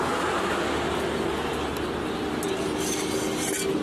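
Roadside traffic noise: a passing vehicle fading away at the start, then a steady hum of traffic with a faint low tone, and one short sharp click near the end.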